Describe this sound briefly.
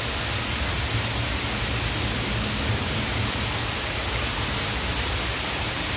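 Heavy rain falling steadily, a dense even hiss of downpour, broken by three brief silent gaps.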